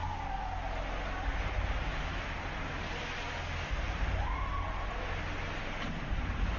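Seawater surging and spraying across a cruise ship's pool deck in a storm: a loud, steady rush with a deep rumble. A long gliding tone falls at the start and another rises about four seconds in.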